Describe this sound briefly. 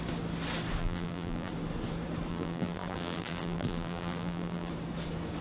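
Rustling and light knocks of handling noise.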